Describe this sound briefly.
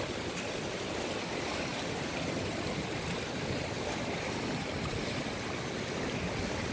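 Sea water washing and sloshing steadily, with wind buffeting the microphone.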